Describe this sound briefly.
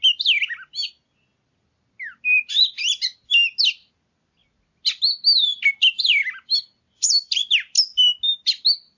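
Oriental magpie-robin (kacer) singing loudly.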